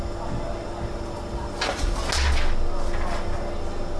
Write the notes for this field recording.
Photocopying things in the Oxford Brookes Library for a workshop I'm giving in a week's time. I can't actually see the JHB building on the Satellite view as the view seems not to have been updated since the new building work has finished, but I'm pretty sure the sound is in the correct place in relation to the recognisable (and remaining) architectural features of the campus. The new JHB building is all open plan with very high ceilings, so chatter drifts in when there are pauses in the techno rhythms of the photocopier.